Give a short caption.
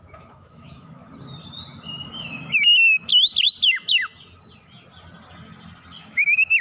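An Oriental magpie-robin singing loud whistled phrases of quick rising and falling notes.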